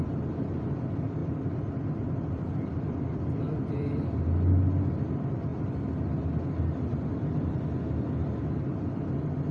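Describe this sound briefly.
Heavy diesel engines running in a steady low rumble, as an empty-container side lifter works an empty shipping container off a truck trailer and carries it to the stack.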